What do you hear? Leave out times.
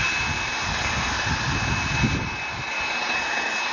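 A handheld electric power tool's motor switching on and running steadily with a high whine.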